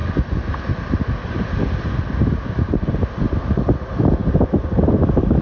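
Wind buffeting the microphone outdoors: an uneven, gusty low rumble that swells a little louder in the second half.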